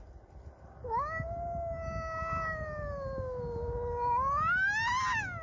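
Domestic cat giving one long, drawn-out territorial yowl at another cat, starting about half a second in, sagging slowly in pitch and then rising to a higher wail before breaking off near the end.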